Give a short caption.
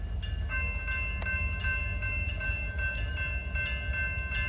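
Railroad crossing bells ringing steadily as the crossing signals flash.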